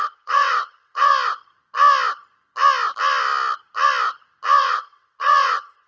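A crow cawing over and over: about ten harsh caws in steady succession, roughly one every two-thirds of a second, one drawn out a little longer near the middle.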